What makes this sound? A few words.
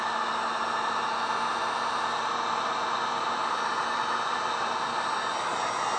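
heat gun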